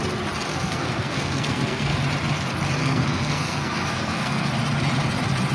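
Small electric motor of an N scale steam locomotive running on track, a steady low whirring hum. It runs stuttery, which the owner puts down to the engine needing a break-in.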